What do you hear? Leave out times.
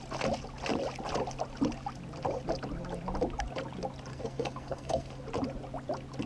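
Small outboard motor running steadily at trolling speed, a low even hum, with irregular light taps and slaps of water against the aluminium boat hull.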